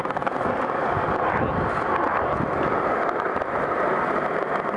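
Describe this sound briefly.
Skateboard wheels rolling fast over stone paving, a loud steady rushing close to the microphone.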